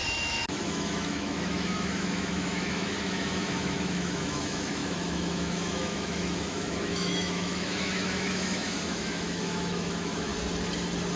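Heavy machinery running steadily with a low, even hum; the sound changes abruptly about half a second in.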